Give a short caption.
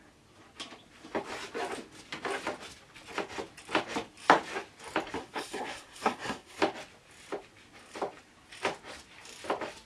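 Hand tools working on an opened four-stroke scooter engine.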